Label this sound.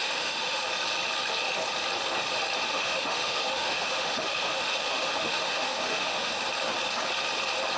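washing machine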